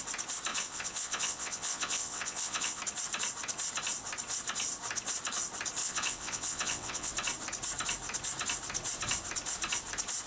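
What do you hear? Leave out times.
Mamod SP7 twin-cylinder sleeve-valve model steam engine running fast, its exhaust beats a rapid even clicking over a steady hiss.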